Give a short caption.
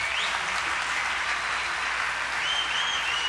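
Concert audience applauding, with a couple of whistles that rise and fall.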